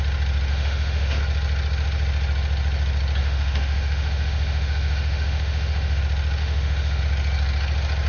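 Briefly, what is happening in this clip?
Portable band sawmill's gasoline engine running steadily at idle, with no revving or cutting load.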